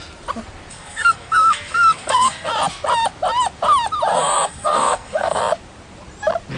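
Bearded Collie puppies whining and yipping: a quick run of high cries with wavering pitch starting about half a second in, with a few harsher, noisier yaps in the middle, dying away near the end.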